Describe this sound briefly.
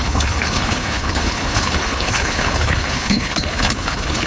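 Steady rain hiss, with about a dozen sharp clinks at irregular moments, some ringing briefly.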